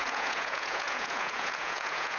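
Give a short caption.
Theatre audience applauding steadily.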